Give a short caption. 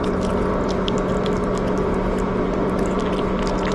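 Maltese puppy crunching and chewing dry kibble from a hand, a steady stream of small crisp crunches and clicks. A steady low hum runs underneath.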